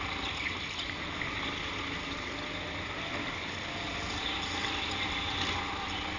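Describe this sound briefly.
Go-kart running continuously as it is driven around an indoor track, its motor note rising and falling as it slows for corners and speeds up again, over steady noise and a few brief knocks.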